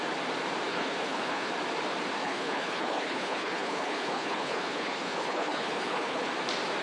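Steady, even hiss at a constant level, with a faint short tick near the end.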